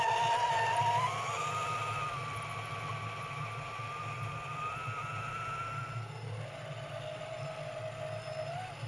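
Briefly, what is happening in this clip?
Electric motor and gear whine of a radio-controlled scale crawler truck, rising and falling in pitch as it is throttled, over a steady low hum.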